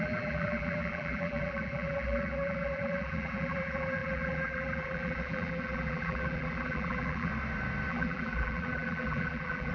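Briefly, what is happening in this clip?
Small turbine engine of a CARF Viper model jet running on the ground, a loud steady whine over a rushing exhaust noise.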